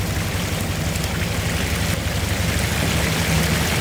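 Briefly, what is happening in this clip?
A few sharp knocks and clicks.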